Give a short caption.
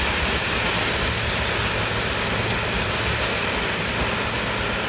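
Passenger train coaches rolling away over the rails: a steady rumble of wheels on track that fades slowly as the last coach recedes.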